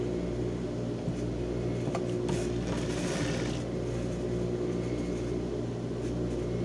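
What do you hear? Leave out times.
Industrial straight-stitch sewing machine running as it stitches a zipper into a pair of trousers, with a steady motor hum and a few light clicks from the mechanism.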